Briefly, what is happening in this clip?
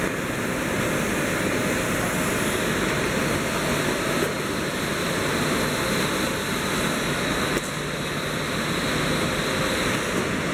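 Steady machinery noise in a metal-working factory, with a few faint clicks.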